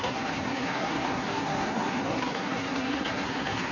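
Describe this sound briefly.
Engine of thermoplastic road-marking equipment running steadily at constant speed, a continuous hum with a faint whine above it.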